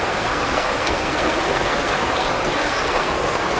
river Memele near Bauskas castle